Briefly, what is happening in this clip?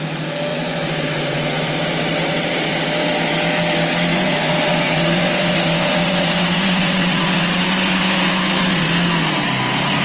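A 4x4 pickup's engine pulling hard at high revs as it churns up a muddy slope, its pitch dropping and climbing back several times as the tyres bog down and spin, over a steady rush of noise.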